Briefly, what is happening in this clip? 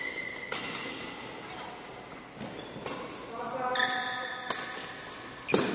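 Badminton rackets striking a shuttlecock in rallies.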